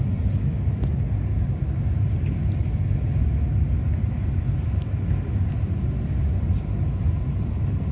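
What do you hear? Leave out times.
Steady low rumbling background noise, with a few faint clicks scattered through it.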